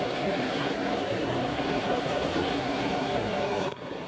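Freight train's autorack cars rolling past close by: a steady noise of steel wheels on rail, with a faint steady hum in it. The sound drops abruptly about three and a half seconds in.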